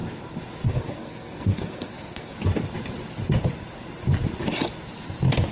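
Slow, evenly spaced footsteps thudding on the floor, about one step a second.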